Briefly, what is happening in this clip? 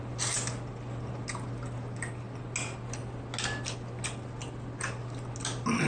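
Close-miked eating of a seafood boil: wet mouth clicks, lip smacks and chewing.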